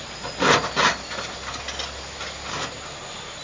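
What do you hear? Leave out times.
Irregular knocks and taps, densest in two clusters a quarter and about half way through, over a steady high hiss.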